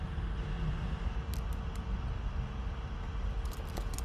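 Steady low background hum with a faint steady tone. A couple of isolated clicks come about one and a half seconds in, and a quick run of computer keyboard keystrokes follows near the end as typing starts.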